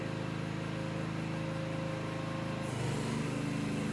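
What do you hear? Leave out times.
2022 Visec VC13 mini excavator's 13.5 hp Briggs & Stratton gasoline engine running steadily, its note shifting several times as the hydraulics take load while the machine tracks and works its arm.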